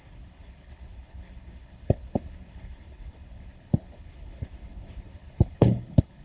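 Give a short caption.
Footballs being kicked and struck during goalkeeper practice: sharp thuds at irregular intervals.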